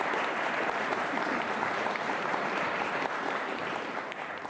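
Audience applauding with dense, even clapping that thins and fades away near the end.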